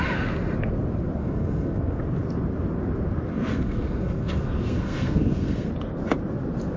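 Steady low rumble of wind buffeting the camera microphone, with a few faint scattered clicks.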